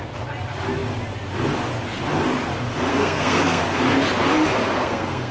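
A car engine running, growing louder through the middle and peaking near the end, with people's voices alongside.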